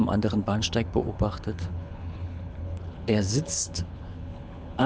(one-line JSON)
{"title": "Pirna ZOB / Bahnhof, Pirna, Deutschland - Bahnimpressionen", "date": "2012-11-17 19:57:00", "description": "i started my own little 2nd Law World Tour from MUSE. chapter one VIENNA 19NOV 2012: On the train from berlin to vienna. at the end of germany...(pcm recorder olympus ls5)", "latitude": "50.96", "longitude": "13.93", "altitude": "118", "timezone": "Europe/Berlin"}